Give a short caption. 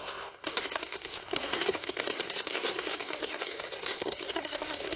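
Small hard candies (Reese's Pieces, Mike and Ike, Nerds) poured out of cardboard boxes, rattling down onto plastic eggs in a toilet bowl. Several long pours with short pauses between them.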